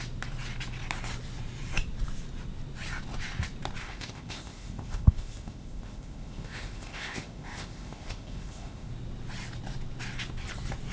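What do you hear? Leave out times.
Pages of a glossy album photobook being turned by hand.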